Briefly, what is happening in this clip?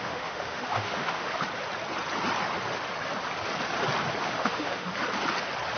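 Small ocean waves breaking and washing up a sandy beach.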